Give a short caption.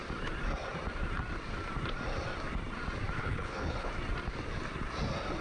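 An electric mountain bike climbing a rough dirt trail.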